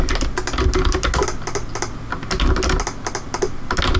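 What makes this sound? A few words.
computer keyboard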